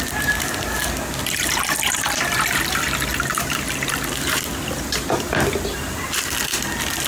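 Water poured from a plastic pitcher into a clear plastic bag, a soft trickle as the bag fills for ice. A few sharp clicks of the plastic being handled near the end.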